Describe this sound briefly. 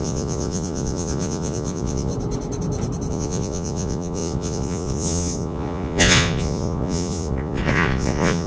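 Coloured pencil scratching on paper in long shading strokes that start and stop, over a faint steady hum.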